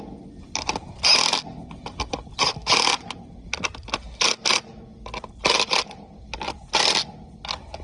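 Cordless impact driver with a socket, snugging the stainless steel nuts on a sanitary well cap's hold-down bolts in short bursts, one every second and a half or so, with light metal clicks between.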